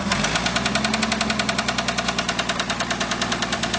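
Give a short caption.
AMC Eagle engine running with a rapid knock, its revs rising and falling several times and dipping back toward idle between. The crankcase is loaded with thick oil additives to quiet the knock from a blown motor.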